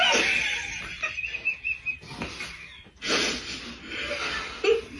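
A person's high-pitched laugh: a thin, wavering squeal that fades over about two seconds, then short breathy gusts of laughter.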